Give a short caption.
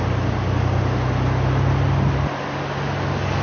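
Amphibious Combat Vehicle's engine running with a deep, steady drone.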